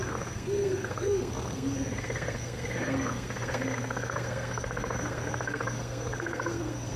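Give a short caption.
Night chorus.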